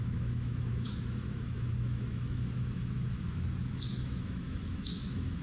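A bird giving four short, high chips that drop in pitch, one about half a second in and three more about a second apart near the end, over a steady low hum.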